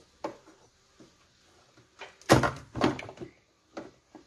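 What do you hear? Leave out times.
Hands working on parts under a car's hood.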